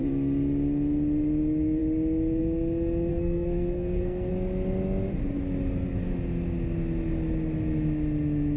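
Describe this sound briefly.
BMW S1000RR's inline-four engine under way, heard from the rider's seat.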